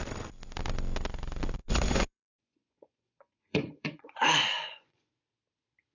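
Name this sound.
burp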